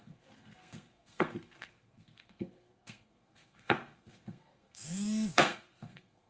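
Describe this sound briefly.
Knife cutting through a pumpkin and knocking on the tabletop.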